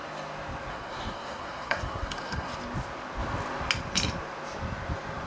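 Small metal carburetor parts clicking and clinking as they are handled, over a steady hiss. A few sharp clicks stand out, one about one and a half seconds in and a close pair about three and a half seconds in.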